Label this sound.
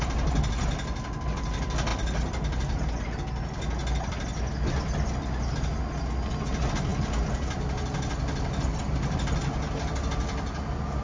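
bus engine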